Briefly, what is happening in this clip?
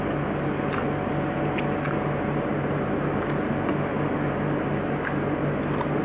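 Close-up chewing and mouth sounds of a person eating a rice and macaroni meal by hand, with scattered short sharp clicks, over a steady low background hum.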